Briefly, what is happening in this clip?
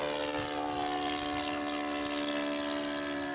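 Radio-controlled P-47 model's four-stroke engine and propeller.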